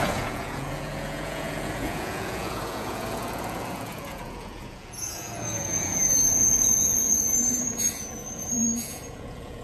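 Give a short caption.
Peterbilt automated side-loader garbage truck's diesel engine running as it pulls up and moves off.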